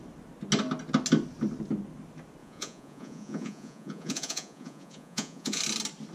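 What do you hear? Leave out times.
Hand ratchet clicking in short irregular bursts as a socket works the bolt of a car's rear sway bar bracket, with light metal knocks between strokes.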